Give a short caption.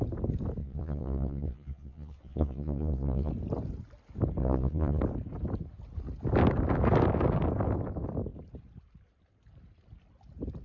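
Wind buffeting the microphone in gusts.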